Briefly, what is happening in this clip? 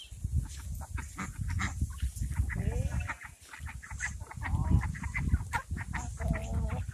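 Chickens clucking now and then, short scattered calls, with stretches of low rumble on the microphone.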